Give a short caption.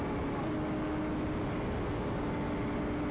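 BMW S1000RR inline-four engine running at a steady highway cruise.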